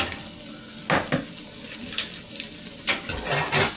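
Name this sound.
griddle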